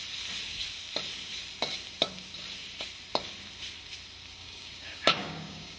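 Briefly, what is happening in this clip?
Chicken and greens sizzling in a wok with a steady frying hiss and a few scattered clicks.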